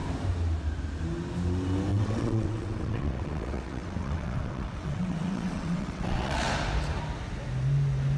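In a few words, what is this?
car exhaust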